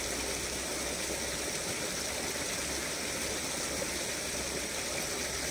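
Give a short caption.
Steady rush of a shallow forest stream's flowing water, with a low rumble underneath.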